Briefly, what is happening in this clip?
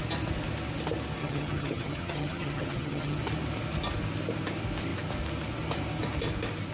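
Diced onions with a cinnamon stick and bay leaves sizzling in oil in a stainless steel pot, stirred with a spatula that makes scattered clicks and scrapes against the pot.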